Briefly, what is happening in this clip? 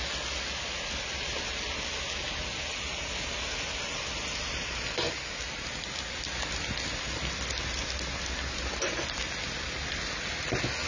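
Chopped vegetables sizzling steadily as they fry in a hot pan, with a few sharp clicks now and then.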